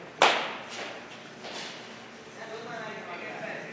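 A baseball bat striking a ball once, a sharp loud crack that echoes in a large hall, followed by two fainter knocks as the ball hits the cage.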